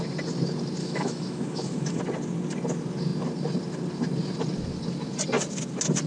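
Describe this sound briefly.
Steady low machine hum in a workshop.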